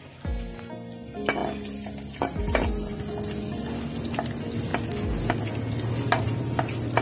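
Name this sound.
frying garlic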